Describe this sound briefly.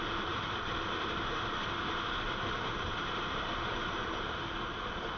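Honda Africa Twin motorcycle riding along a gravel track: a steady engine note under a constant rush of wind and road noise at the camera.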